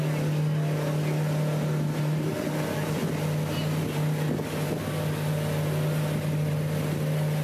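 A river ferry boat's engine running steadily at cruising speed, heard from on board as an even, pitched hum with a strong low tone.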